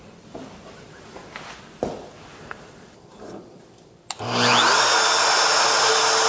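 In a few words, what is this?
router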